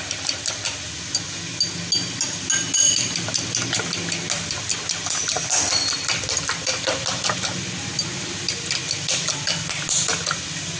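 Metal fork whisking raw eggs in a ceramic bowl, clicking against the bowl in a quick, even rhythm of about five strokes a second.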